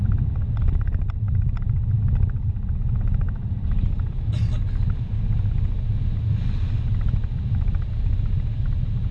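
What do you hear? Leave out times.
Steady low rumble of a car's engine and tyres at highway speed, heard from inside the cabin.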